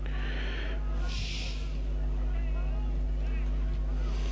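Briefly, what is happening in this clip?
Scattered voices of spectators and players calling out around a suburban football ground, over a steady low rumble and hum.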